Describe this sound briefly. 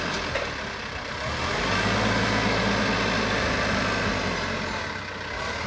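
Diesel engine of a TYM T474 tractor running steadily as the tractor moves.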